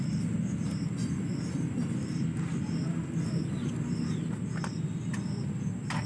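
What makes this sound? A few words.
insect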